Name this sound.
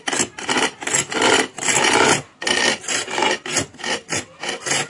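bow lathe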